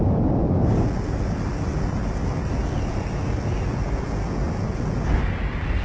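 Wind rushing over a camera microphone in wingsuit flight at about 135 km/h: a steady rush of air noise that changes character about a second in.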